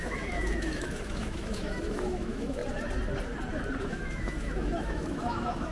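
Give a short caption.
Outdoor ambience of a busy pedestrian shopping street: passers-by talking, over a steady low rumble.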